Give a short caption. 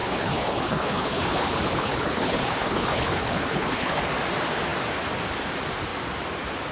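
Small waves breaking and washing up a sandy beach.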